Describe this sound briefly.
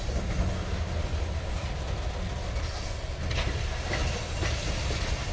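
Loaded covered hopper cars of a freight grain train rolling past, their wheels clicking over the rail joints over a steady rumble.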